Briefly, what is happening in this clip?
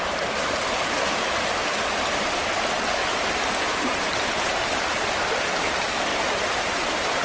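Shallow river rushing over rocks: a steady, even rush of running water.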